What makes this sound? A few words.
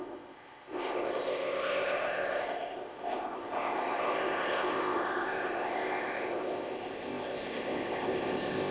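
train horn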